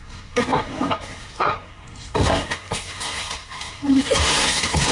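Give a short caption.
Plastic wrapping crinkling and rustling as a granite-coated cooking pot is unwrapped by hand, with a few sharp knocks of the pot and its glass lid being handled.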